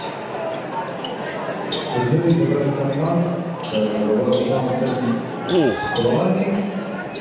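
Basketball arena ambience: a steady murmur of voices in the hall, with scattered short sharp squeaks and knocks from play on the court.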